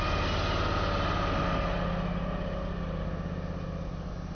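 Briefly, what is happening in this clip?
Engine-driven high-pressure sewer jetter running.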